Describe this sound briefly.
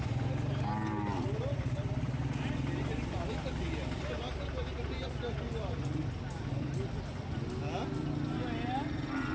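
Market din: a small engine running steadily close by, with people's voices calling and talking over it now and then.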